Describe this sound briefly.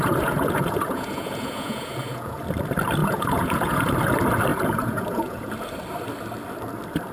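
Scuba diver's breathing heard underwater.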